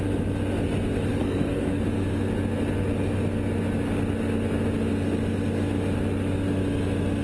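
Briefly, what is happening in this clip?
Snowmobile engine running at a steady cruising speed, heard up close from the machine itself, its pitch holding level with no revving.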